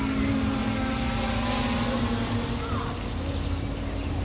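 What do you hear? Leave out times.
Motors and propellers of a small quadcopter buzzing steadily in flight, heard from the camera on board, the pitch drifting slightly as the throttle changes.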